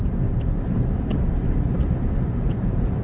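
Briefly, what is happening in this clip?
Road noise heard inside a car cruising on a highway: a steady low rumble of tyres and engine.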